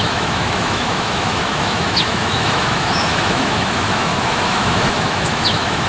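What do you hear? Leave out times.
Outdoor ambience: a steady, even hiss with a handful of short, high, falling bird chirps scattered through it.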